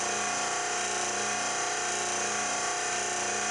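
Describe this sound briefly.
A fluid pump runs steadily, pushing fuel oil used as flushing liquid through a fine filter and a hose into the engine's crankshaft journals and oil galleries. It makes a constant whine with a regular pulsing hum beneath it.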